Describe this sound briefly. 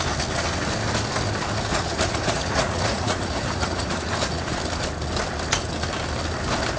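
City street traffic: vehicle engines running with a steady low hum.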